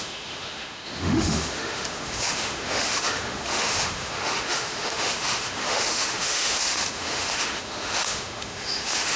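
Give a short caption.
Footsteps wading through dense wild garlic on the forest floor, the leaves swishing against legs and feet step after step.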